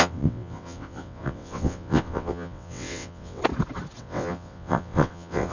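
A hand brushing across a floured plastic craft mat with a short swish at the start, then faint scattered taps and knocks of dough and tools being handled on the mat, with another brief swish about two and a half seconds in.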